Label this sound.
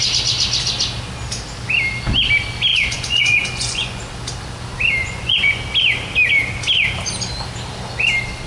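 songbird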